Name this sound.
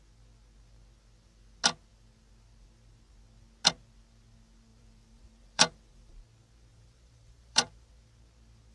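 clock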